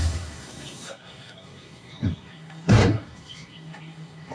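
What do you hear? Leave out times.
Pickup truck engine idling with a pulsing exhaust during a Seafoam top-end carbon cleaning fed through the brake booster vacuum hose.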